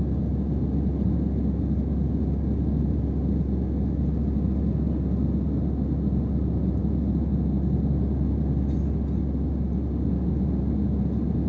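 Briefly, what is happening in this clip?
Steady low drone of jet engines and rushing air heard inside an airliner cabin during the climb after takeoff.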